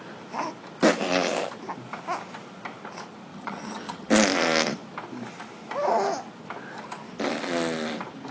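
Infant babbling and cooing: several short vocal sounds a second or more apart, with quiet in between.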